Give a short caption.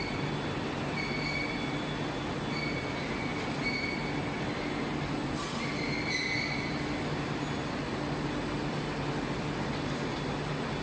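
Steady hum of factory machinery.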